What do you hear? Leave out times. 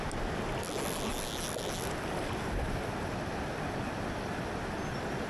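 Steady rush of river current flowing over a riffle.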